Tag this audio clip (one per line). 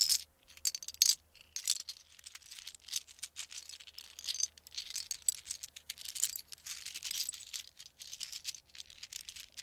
OWI
Shells